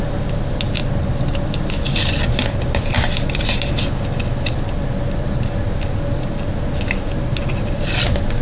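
Stiff cardboard photo cards being handled and flipped through in the hands: scattered light scratches, rubs and clicks, with one sharper snap about three seconds in, over a steady low hum.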